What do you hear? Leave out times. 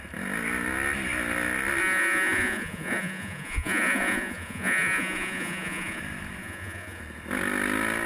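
Small 150R dirt bike's engine, heard close up from the bike, revving up and dropping off over and over as the throttle is worked on and off, with scattered knocks from the rough ground.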